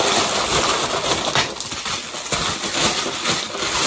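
Plastic bubble wrap rustling and crinkling as it is unwrapped from a part and scrunched up by hand, with small irregular crackles and one sharp click about one and a half seconds in.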